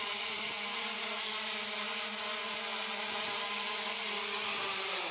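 3DR Solo quadcopter's electric motors and propellers buzzing steadily at close range as it sets down, then winding down in pitch near the end as the motors stop after landing.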